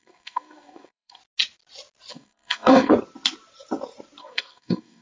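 Eating by hand, rice with curry: scattered soft mouth clicks and chewing, with one louder click about three seconds in.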